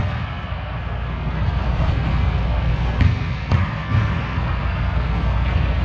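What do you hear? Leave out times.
Basketball knocking against the rim and bouncing on a hardwood gym floor, about six separate sharp knocks spread out, over a steady low rumble.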